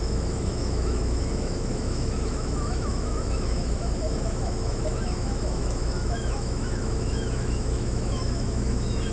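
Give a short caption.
An engine runs with a steady low hum.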